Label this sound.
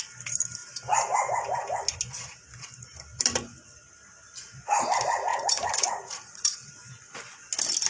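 dog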